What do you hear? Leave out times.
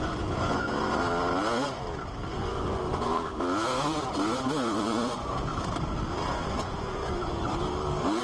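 Honda CR250R single-cylinder two-stroke motocross engine under way, heard from on the bike.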